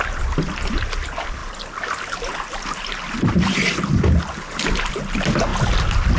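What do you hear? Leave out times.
Wind rumbling on the microphone at a lakeshore as a canoe is paddled in and beached on rock.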